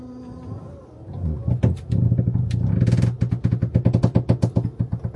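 The engine of the machine lowering the load runs and picks up about two seconds in, then keeps going with a rapid, even pulsing.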